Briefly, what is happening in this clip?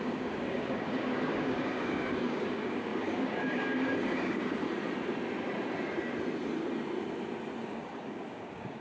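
SBB Re 460 electric locomotive hauling double-deck passenger coaches through the station. The locomotive's steady electric whine is heard first.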